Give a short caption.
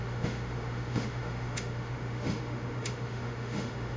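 Slurpee machine barrel refilling.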